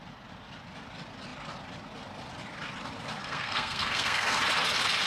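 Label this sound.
steam locomotive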